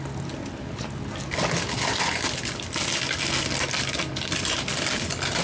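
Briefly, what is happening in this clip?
Close-up crunching and chewing of crispy-coated chicken, with crackling as the coating is bitten and torn.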